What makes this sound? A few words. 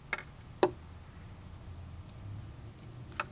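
clicks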